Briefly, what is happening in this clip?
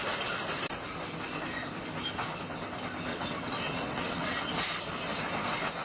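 Case CX225SR excavator's Isuzu diesel engine and hydraulics running with a steady drone that steps slightly in pitch.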